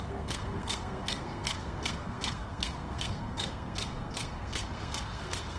Soundscapes > Urban
Recording of a garden sprinkler, in the background you can hear birds, city-noise, and some people. Zoom F3 Rode NTG-5
birds, garden, lawn, outdoor